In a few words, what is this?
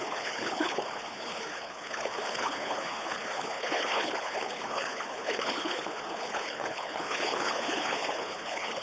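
water splashing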